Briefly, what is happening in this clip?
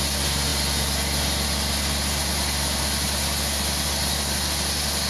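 Large sawmill band saw running steadily while its blade cuts lengthwise through a log: a constant low machine hum under a high hiss that shifts in level a few times.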